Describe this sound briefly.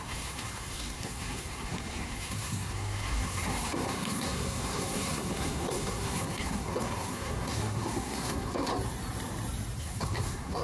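Stir-frying in a street-stall wok: food sizzling over a steady rushing noise.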